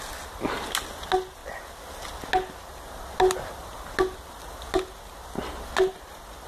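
Small plastic-handled hatchet chopping a short piece of branch stood on a log, about eight sharp strikes roughly a second apart, each with a brief ring.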